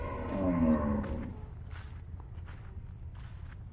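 A cow mooing once: a single long call, held steady and then falling in pitch, fading out about one and a half seconds in.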